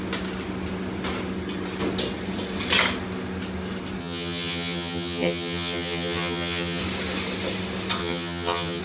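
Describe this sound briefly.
Stir-frying in a wok: a metal ladle scrapes and clanks against the steel wok again and again as food is tossed over high heat.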